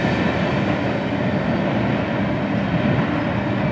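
Covered hopper cars of a freight train rolling away on the rails: a steady wheel-and-rail rumble that slowly fades as the train recedes.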